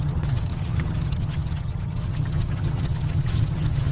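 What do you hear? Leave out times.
Wood campfire crackling with irregular sharp pops and snaps under a cast iron pot of broth at a boil, over a steady low rumble.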